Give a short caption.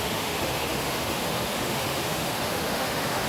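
Valley stream running steadily: an even, unbroken rush of water.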